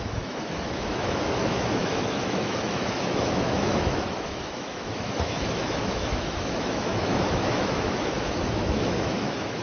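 Small Adriatic Sea waves breaking and washing up a sandy cove beach, swelling louder twice as waves run in and easing off in between.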